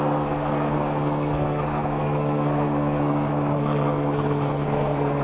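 1975 Kawasaki KZ400 parallel-twin motorcycle engine running at a steady cruising speed, its pitch holding even, with wind rumble on the microphone.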